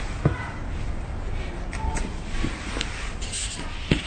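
Footsteps of a person walking, a few irregular steps with a brief scuffing sound near the end, over a steady low rumble.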